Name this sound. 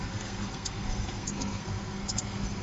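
computer mouse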